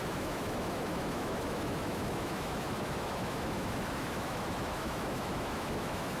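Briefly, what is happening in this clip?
Loud, steady wind rush over the microphone of a camera on a motorcycle at highway speed. It is a dense, even noise with no clear engine note standing out.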